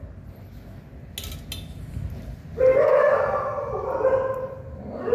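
Dog crying out in pain while its deep maggot wound is probed by hand: a long drawn-out whining cry about two and a half seconds in, and a second one starting near the end. Two short sharp clicks come about a second in.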